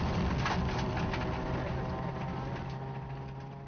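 Rally car engine heard from inside the cabin, held at high revs at a steady pitch, with gravel and stones rattling and cracking against the car's underside. The sound fades out gradually near the end.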